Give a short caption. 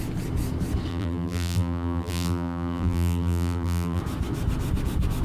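A hand and a kneadable eraser rubbing over drawing paper in quick, uneven strokes, lifting the pencil lines from an inked drawing.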